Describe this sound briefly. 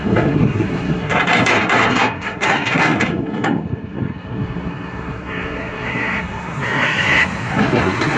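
Hyundai crawler excavator at work: its diesel engine running under load, with repeated surges of noise as the bucket scrapes up soil and dumps it into a tipper truck.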